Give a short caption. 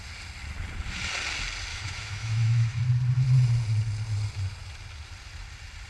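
Wind rushing over a GoPro's microphone as a skier carves down groomed snow.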